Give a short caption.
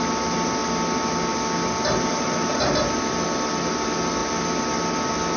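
1970s Mori Seiki NC lathe running, its spindle turning steadily with a constant machine hum while a boring bar cuts the bore of a metal intake spigot.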